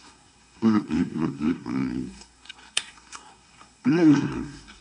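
A man chewing a mouthful of food with small wet mouth clicks, making wordless humming "mmm" sounds of enjoyment: a wavering stretch about half a second in, then one rising-and-falling hum near the end.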